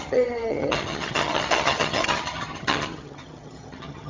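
A brief indistinct voice in the first second, then low room noise in a small kitchen with a few light knocks.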